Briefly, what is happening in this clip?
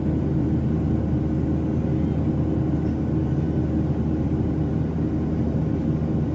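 Steady cabin noise inside a Southwest Boeing 737 in the climb after takeoff: the jet engines' low drone and the rush of air over the fuselage, with a few faint steady tones on top.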